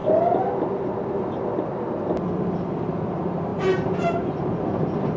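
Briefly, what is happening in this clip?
Train running along the track, heard from aboard, with several short horn blasts.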